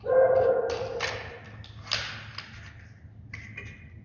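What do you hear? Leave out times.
Metal clicks and knocks of an angle grinder being handled as a thin cut-off disc and its flange are fitted onto the spindle by hand, with a few sharp ticks.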